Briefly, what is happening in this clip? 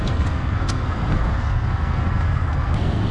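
Road traffic heard over a steady low rumble of wind and road noise.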